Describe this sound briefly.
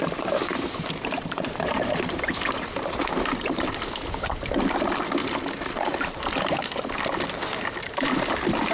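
Water splashing and sloshing with irregular knocks of broken ice chunks as a livestock guardian dog plays with the ice in a stock tank.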